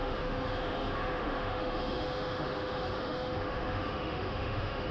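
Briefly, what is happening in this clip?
Snowcat's diesel engine and tracks running steadily under load as the machine climbs, with a constant whine over the engine noise, heard from the cab.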